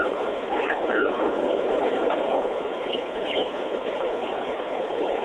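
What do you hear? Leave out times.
Steady noise of a game-drive vehicle on the move.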